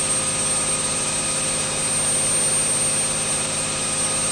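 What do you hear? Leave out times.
John Deere 8.1L inline-six marine turbodiesel running steadily under dyno load at about 2,100 rpm, making about 215 hp. It holds one steady pitch throughout, with a steady high-pitched whine over the engine note.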